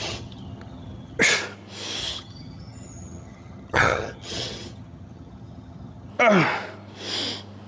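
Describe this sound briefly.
A man breathing hard through alternating dumbbell curls: a sharp exhale on each lift, with some voice in it and falling in pitch.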